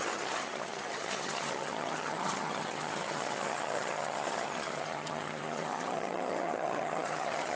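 Steady low hum of a boat's engine under a wash of water and wind noise on the microphone, swelling a little about five and a half seconds in.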